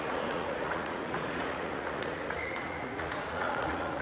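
Steady background noise of a table tennis hall: a murmur of voices, a few light clicks of ping-pong balls from other tables, and a couple of brief high squeaks.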